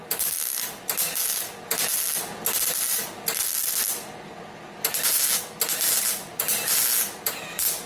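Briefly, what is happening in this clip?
MIG welder laying short spot and tack welds along a sheet-steel body seam.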